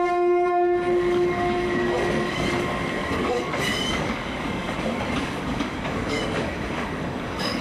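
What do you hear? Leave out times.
Passenger train running, its wheels clicking over rail joints.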